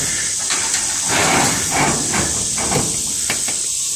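Sheet-metal roof flashing scraping and rubbing over the metal ridge cap and roof panel as it is slid into place, in a few uneven scrapes, the loudest about one and a half seconds in.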